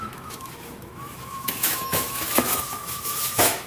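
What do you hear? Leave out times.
Tissue paper crinkling and a cardboard shoebox being handled as new sneakers are unwrapped, in a run of short rustling bursts.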